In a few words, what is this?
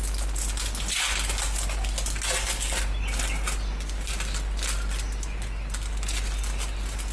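plastic wrapper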